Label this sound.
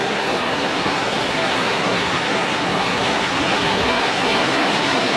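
surf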